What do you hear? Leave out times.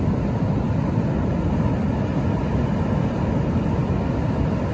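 Ocean surf breaking offshore and washing up over a flat sand beach among rocks: a steady, continuous rush of waves, heaviest in the low end.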